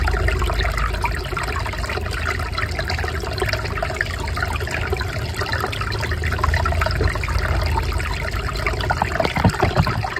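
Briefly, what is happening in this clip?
Slow, shallow creek trickling over rocks: a steady watery rush.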